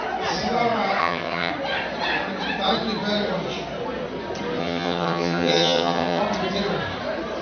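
Many people talking at once in a large hall: steady, overlapping crowd chatter with no single clear voice.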